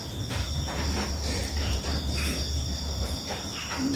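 Steady high-pitched chirring of insects, like crickets, with a low hum underneath.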